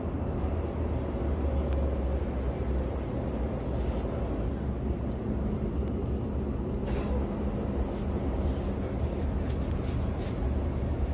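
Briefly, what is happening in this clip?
Airliner cabin noise during descent: a steady, loud, low drone of the jet engines and air rushing past the fuselage, heard from inside the cabin.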